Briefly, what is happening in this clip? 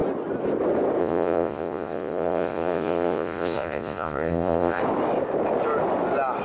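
Distant voices of players and spectators calling and shouting on an outdoor field, over a steady background murmur.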